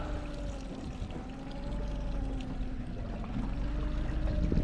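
Outboard motor running steadily at trolling speed, a faint slightly wavering hum, over water noise and a low wind rumble on the microphone that grows louder towards the end.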